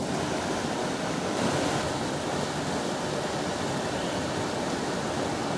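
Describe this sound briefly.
Steady rush of falling water from a spillway.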